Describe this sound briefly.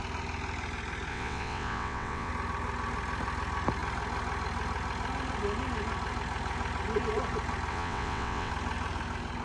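Massey Ferguson 240 tractor's diesel engine running steadily at low revs.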